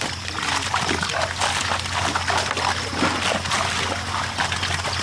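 A net crowded with live tilapia, the fish flapping and splashing, with water splattering and dripping into a basin as they are handled. Irregular wet slaps and splashes, one after another.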